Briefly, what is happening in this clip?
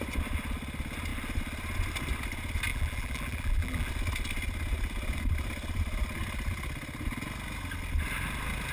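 Dirt bike engine running and revving up and down as the bike picks its way over rocky singletrack, with low buffeting thumps throughout. Several sharp knocks stand out.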